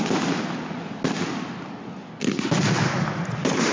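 Aerial fireworks bursting overhead: a run of sharp bangs at irregular intervals, each fading out, with a few coming close together about two and a half seconds in.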